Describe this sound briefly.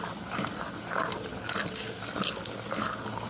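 Hand-cranked metal meat grinder crushing Kinder Joy cups and their chocolate filling: an irregular run of clicks, cracks and wet squelches as the contents are forced through.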